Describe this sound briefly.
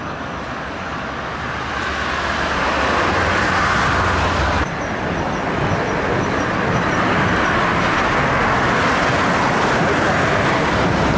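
Tram running on rails.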